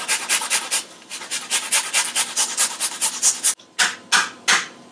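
Garlic clove being grated on a long metal rasp grater: quick rhythmic scraping strokes, about seven a second, then a short pause and a few slower single strokes near the end.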